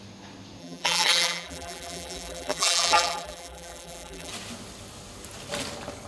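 Metal cookware clanking: two loud clatters about a second and a half apart, the second ringing briefly.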